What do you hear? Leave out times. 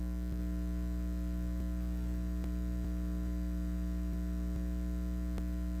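Steady electrical mains hum with a fixed low pitch and no game sound.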